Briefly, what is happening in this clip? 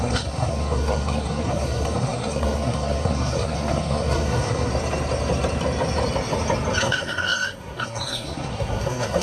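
Crawler bulldozer's diesel engine running steadily under load as it pushes sand, with the rumble dipping briefly a few times and short high squeals now and then.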